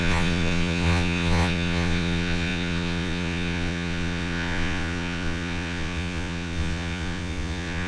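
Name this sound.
machine hum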